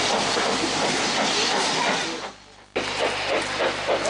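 BR Standard Class 4 4-6-0 steam locomotive pulling away, with evenly spaced exhaust chuffs about four a second over steady steam hiss from the cylinders. The sound dips out for a moment about two and a half seconds in, then the chuffing resumes.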